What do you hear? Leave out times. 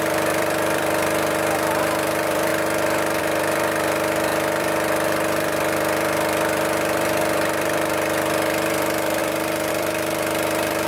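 Small passenger boat's engine running steadily while under way, an unchanging drone with several held tones, heard from on board.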